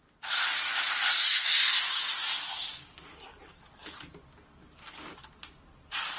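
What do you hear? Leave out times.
Compressed air hissing from a nozzle in six bursts.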